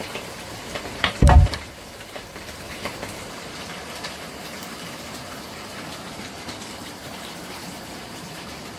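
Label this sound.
rain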